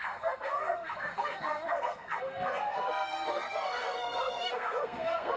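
Several excited flyball dogs held back at the start line, barking and yipping in rapid, overlapping calls, with longer drawn-out calls in the second half.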